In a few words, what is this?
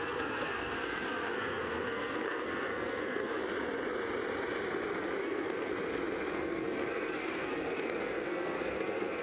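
jet airliner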